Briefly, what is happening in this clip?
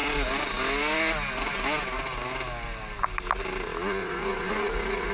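KTM SX 65's small two-stroke engine, revving up and falling back repeatedly as the bike is ridden around a motocross track, heard from a helmet camera.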